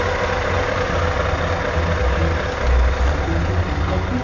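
Heavy truck diesel engine idling, a steady deep rumble that swells briefly about two and a half seconds in, most likely the Scania V8.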